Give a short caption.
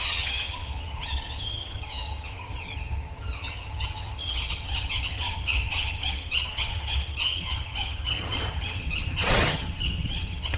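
Several birds chirping and trilling, over light water sounds from canoe paddling.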